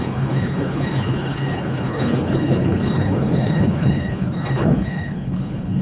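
Door-closing warning beeps of a Siemens Inspiro MRT train, a repeating beep about twice a second, ending in a sharp thud as the doors shut about five seconds in, over the train's steady low hum.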